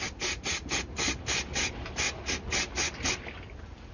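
Aerosol spray paint can sprayed in about a dozen short hissing bursts, roughly three a second, stopping about three and a half seconds in. A dull thump comes at the very end.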